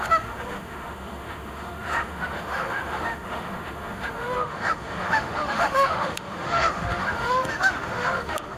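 A large flock of Canada geese honking, many calls overlapping into a continuous chorus.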